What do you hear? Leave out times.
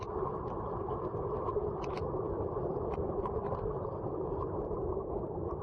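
Steady, muffled drone of a boat's engine and propeller heard underwater through a camera housing, with a few faint clicks scattered through it.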